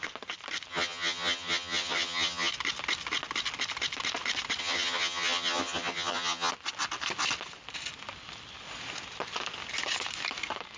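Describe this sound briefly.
Crackling and snapping of a small hazel-wood fire being lit.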